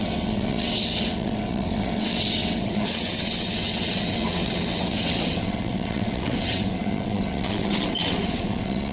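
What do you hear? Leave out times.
Keihan 2200 series electric train standing at the platform with a steady electric hum.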